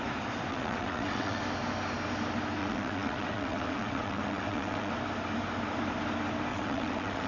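Diesel railcar of a narrow-gauge rack railway running steadily with a low drone as it creeps slowly along the station track.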